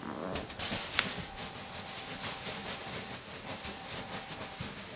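A small dog scratching and pawing at a corduroy beanbag, the bag rustling and shifting under it, as it digs and circles to settle down. Quick scratchy scrapes run on throughout, loudest in the first second or so, with one sharp click a little over a second in.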